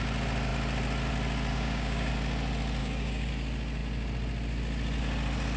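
Willys jeep's four-cylinder flathead engine running steadily at idle in first gear, driving the front-mounted Koenig PTO winch through the transmission as the jeep winches itself along its cable.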